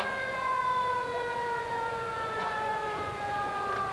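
Fire truck siren winding down slowly, one steady wail falling gradually in pitch throughout. A brief sharp click comes just after the start.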